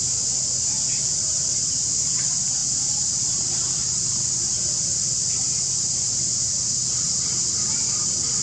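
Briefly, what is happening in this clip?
Steady, high-pitched drone of an insect chorus such as cicadas, unbroken throughout.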